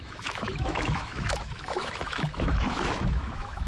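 Kayak paddle strokes, the blades dipping and splashing in the river again and again.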